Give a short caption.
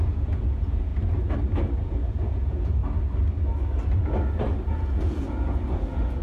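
Train running along the track, heard from inside the car: a steady low rumble of wheels on rails, with scattered clicks as the wheels pass over rail joints and points.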